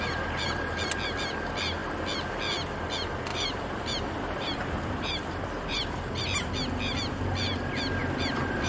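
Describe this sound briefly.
Outdoor ambience of many birds calling in a dense, continuous chorus of rapid repeated high calls, over a steady high tone.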